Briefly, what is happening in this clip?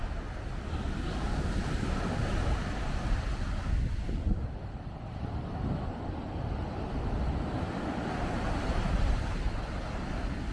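Surf breaking and washing up a sandy beach, swelling and ebbing as each wave comes in, with wind rumbling on the microphone.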